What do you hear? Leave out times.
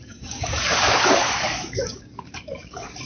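Small waves washing in on a beach.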